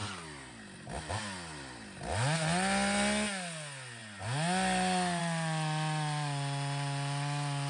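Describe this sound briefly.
Vintage Jonsered 920 two-stroke chainsaw, its high-speed mixture just leaned out a notch, bucking hardwood. It revs sharply to full throttle.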